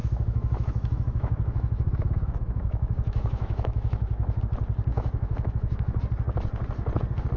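Bajaj Dominar 400's single-cylinder engine running steadily at low road speed, heard from the rider's seat, with scattered knocks and rattles as the bike rolls over a rough, stony surface.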